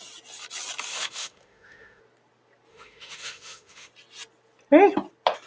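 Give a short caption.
A paintbrush scratching and scrubbing acrylic paint onto a painting surface in quick, rough dry-brush strokes. The strokes come in runs with pauses between them.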